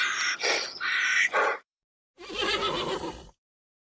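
A horse whinnying once, lasting about a second, beginning about two and a half seconds in. Before it, in the first two seconds, comes a harsh call broken into four short pulses.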